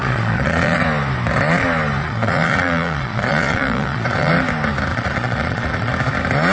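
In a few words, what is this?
outboard motor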